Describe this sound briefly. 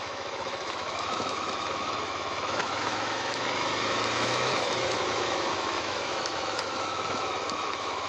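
Small motorcycle engine running while riding, its note rising and falling with the throttle, with scattered clicks and knocks.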